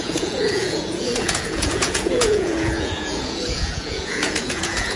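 Domestic pigeons cooing: several low, wavering coos overlapping one another, with a few faint clicks.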